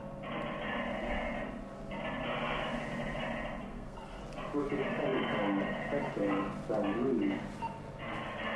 Kelvedon Hatch Secret Nuclear Bunker
Sounds of the museum inside of the former cold war bunker. Recorded June 3, 2008 while touring the bunker with Bernd Behr.